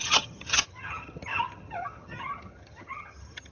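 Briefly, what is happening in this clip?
Pack of beagles baying as they run a rabbit, a chorus of rising and falling cries.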